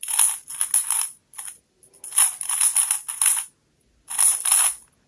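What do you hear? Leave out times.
A plastic 3x3 speed cube being turned fast in a speed solve, heard played back through a phone's speaker.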